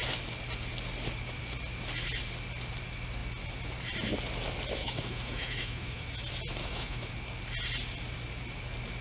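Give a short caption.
Night chorus of crickets trilling steadily in a high, unbroken band.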